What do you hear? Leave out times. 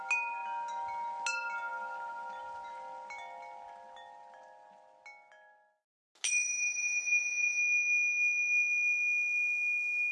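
Chimes ringing.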